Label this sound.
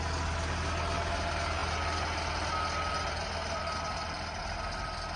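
back-up alarm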